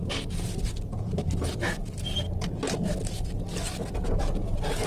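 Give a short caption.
A hand kneading and squeezing mashed potato dough in a steel bowl: soft, irregular squishing and patting.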